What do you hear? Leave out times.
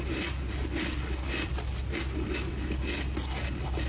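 Close-up crunching and chewing of a chunk of compacted white freezer frost. There is a steady crackle of small crunches.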